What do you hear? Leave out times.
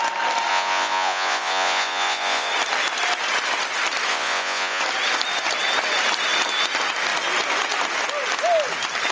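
A theatre audience applauding steadily, with voices shouting from the crowd now and then over the clapping.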